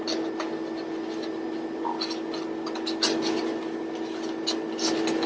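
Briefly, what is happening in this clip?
Paper being handled: scattered light crinkles and taps as paper eyes are pressed onto a folded construction-paper frog body, over a steady low hum.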